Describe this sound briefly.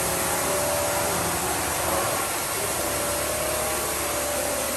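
Truck body side-panel roll forming line running: a steady mechanical hum of motors and hydraulics with a few held tones.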